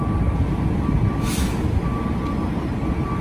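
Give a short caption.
Steady low rumble of idling diesel truck engines at a truck-stop fuel island, with a few clanks and a short hiss.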